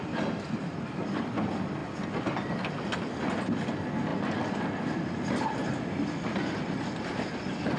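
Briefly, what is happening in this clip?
BR Standard class 4MT tank locomotive No. 80104 working a goods train past.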